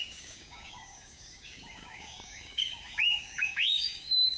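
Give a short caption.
Many birds chirping and whistling in quick, sharply falling notes.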